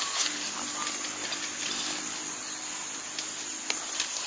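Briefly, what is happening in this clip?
Steady high insect drone, with scattered light taps and knocks throughout.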